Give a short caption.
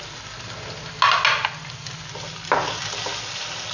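Wooden spatula stirring and scraping a spiced chicken filling around a nonstick frying pan, over a steady low sizzle.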